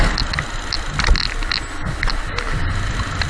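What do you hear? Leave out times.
Mondial Zone 150 motorcycle running on the move, heard as a steady low rumble of engine and wind on the bike-mounted microphone, with irregular sharp clicks and ticks throughout.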